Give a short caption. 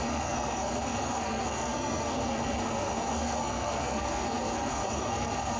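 Handheld gas torch burning with a steady, unchanging hiss.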